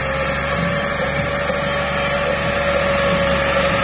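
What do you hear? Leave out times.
Massey Ferguson 260 Turbo tractor's diesel engine working hard under heavy load, hauling a loaded mud trolley up a ramp. A steady whine in the engine note rises slightly.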